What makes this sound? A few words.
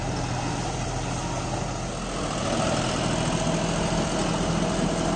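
tractor engine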